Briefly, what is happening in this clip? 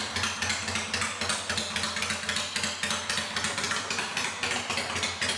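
2002 Kawasaki Vulcan 800's V-twin engine idling steadily through aftermarket Vance & Hines exhaust pipes, with an even, rapid pulsing.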